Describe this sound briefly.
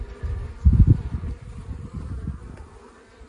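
Honey bees humming steadily over an open hive as its frames are worked.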